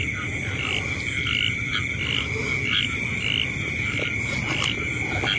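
Small field frogs calling: short croaks repeated a few times a second, over a steady high-pitched trill.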